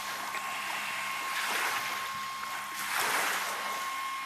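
Small waves washing on a sandy lake shore, a steady hiss that rises briefly about three seconds in, with a faint steady high tone underneath.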